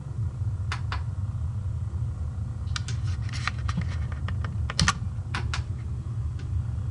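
Irregular light clicks and taps, a pair about a second in and a busier cluster from about three to five seconds, over a steady low hum.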